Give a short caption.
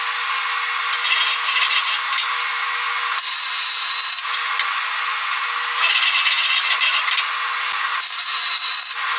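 Wire brush scrubbing aluminum MIG weld beads in quick back-and-forth strokes, a fast, uneven scratching.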